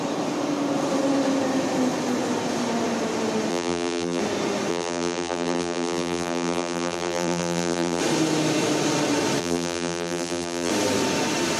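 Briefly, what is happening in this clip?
Metro train pulling into the station.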